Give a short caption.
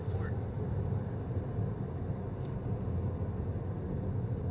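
Road and tyre noise of a car in motion, heard from inside the cabin as a steady low rumble.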